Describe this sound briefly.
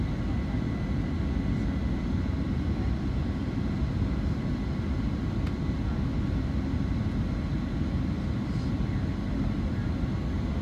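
Steady cabin noise of a Boeing 737-900 in flight, heard from inside the cabin. A constant low rush of airflow and engine sound, with a couple of faint steady tones above it.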